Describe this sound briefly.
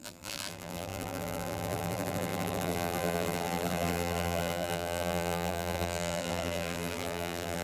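Mercury 4.5 hp two-stroke outboard motor pull-started on choke from cold.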